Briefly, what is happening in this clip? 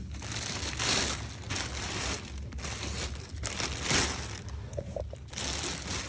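Thin clear plastic bag crinkling and rustling as it is opened and pulled back, in several long bursts with short pauses.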